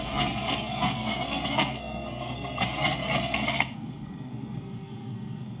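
Stepper motors of a homemade 3D printer driving the axes back to their home position: a steady whine with ticking, stopping abruptly about three and a half seconds in.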